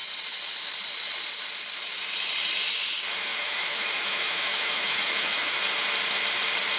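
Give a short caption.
Belt grinder running with a stainless steel Henckels chef's knife blade pressed to the abrasive belt: a steady grinding hiss over the motor's hum as a secondary bevel is cut along the edge.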